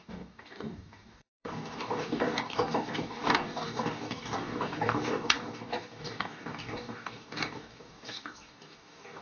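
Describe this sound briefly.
Clicks, knocks and rattles of plastic cables and plugs being handled at a water level switch box, with a small sensor connector clicked into its socket.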